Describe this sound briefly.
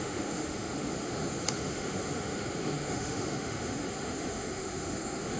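A steady rushing noise, even and unchanging.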